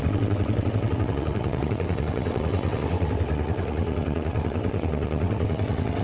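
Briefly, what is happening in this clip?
Small engine of an auto-rickshaw running steadily, its low hum constant throughout, with faint street noise around it.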